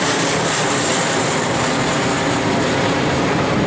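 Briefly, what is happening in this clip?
Twin-jet airliner's engines running at climb power as it passes low overhead after takeoff: a loud, steady jet roar with a slow sweeping, swirling quality as it goes over.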